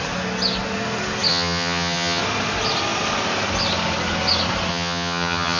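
Distant road traffic: a vehicle engine running steadily, with a bird's short chirp repeating at regular intervals.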